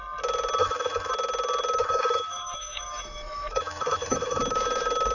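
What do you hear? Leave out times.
Rotary-dial telephone ringing over and over, unanswered.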